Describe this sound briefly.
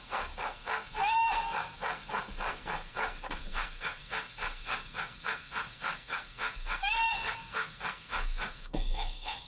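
Recorded steam-locomotive sound from a Wheeltappers 1P DCC sound decoder played through small model-railway speakers.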